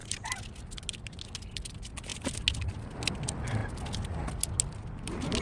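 Wiring loom and its connectors being handled, with many small irregular clicks and rattles.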